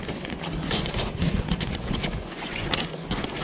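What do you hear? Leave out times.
Brisk walking through tall dry grass and goldenrod: dry stalks crackling and swishing against the legs, with footsteps and wind on the microphone. A low steady hum comes and goes.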